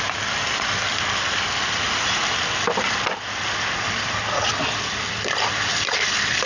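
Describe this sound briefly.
Metal spatula scraping and clinking against a metal wok in quick, irregular strokes while stirring onions and chilies in sauce.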